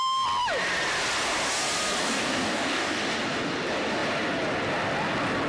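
Steady, loud roar of a formation of six F/A-18 Hornet jets flying past low. A person's high shout rings out at the start and falls away about half a second in, with faint spectator voices under the jet noise.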